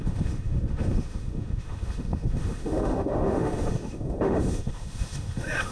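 Wind buffeting the microphone in a steady low rumble, with louder gusts about three seconds in and again a little later. A short high call sounds right at the end.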